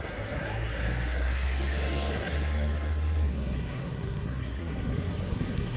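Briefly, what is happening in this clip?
Motor vehicle running on the road.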